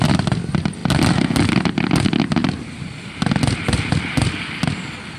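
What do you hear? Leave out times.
Fireworks display firing a rapid volley.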